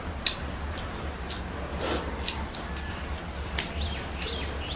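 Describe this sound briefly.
Close-up eating sounds of rice and curry eaten by hand: scattered short, wet mouth clicks and smacks from chewing, one a little louder early on, over a steady low hum.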